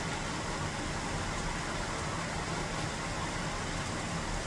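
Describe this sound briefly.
Steady rain falling on the yellow autumn leaves of a Chinese fringe tree, an even hiss.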